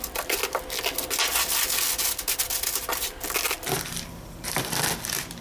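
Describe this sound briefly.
Roasted nuts crackling and a plastic zipper bag crinkling as a wooden rolling pin is pressed back and forth over them to crush them, with a few sharper knocks in between.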